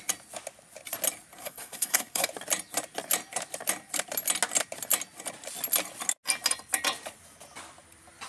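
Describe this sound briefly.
Metal tubular spark-plug spanner clicking and rattling against the plug and the engine cowl of an LML Vespa Select 2 as the cleaned spark plug is screwed back in: many quick, uneven metallic clicks.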